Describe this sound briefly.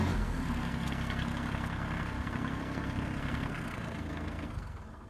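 Kioti CK2610 compact tractor's three-cylinder diesel engine running steadily as the tractor drives in a low gear.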